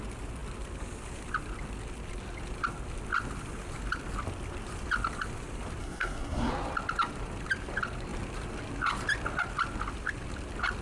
equipment used: M-Audio MicroTrack II
Squeaky escalator in Peel Metro near the Rue Metcalfe exit